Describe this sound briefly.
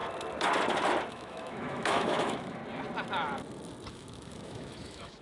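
Hammer blows on a steel suspension part whose rubber bushings are on fire, knocking the burnt bushings loose.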